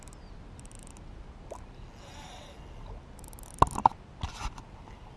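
Handling noise from a spinning rod and reel held close to the microphone: a few faint clicks, then a pair of sharp knocks a little after three and a half seconds in, smaller knocks just after and one more at the end, over a faint outdoor background.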